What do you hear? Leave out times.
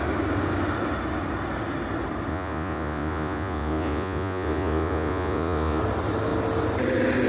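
Road traffic on a dual carriageway.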